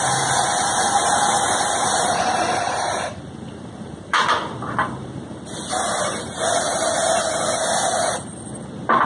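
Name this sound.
aerosol spray can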